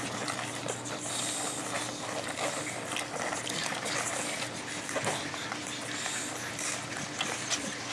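Boxer puppies suckling from their mother: faint, irregular wet smacking and clicking.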